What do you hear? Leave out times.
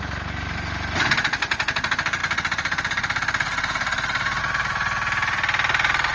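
Sears garden tractor's 6 hp single-cylinder air-cooled diesel running under load while plowing snow, a fast knocking beat.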